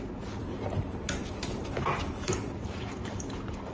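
Olive-drab canvas M9 gas mask bag being handled and opened: the cloth rustles, with a few short, sharp clicks as its snap-fastened flap comes open.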